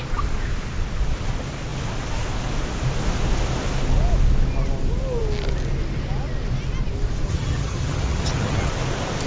Soundscapes > Urban
AMBSea-Summer Public Beach, waves, kids playing Noon QCF Gulf Shores Alabama Zoom H3VR
The Public Beach in Gulf Shores, Alabama, 12Noon. Adults talking, kids playing, wind, waves, surf.
kids-playing, waves